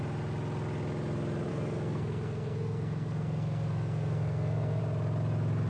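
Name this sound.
V8 engine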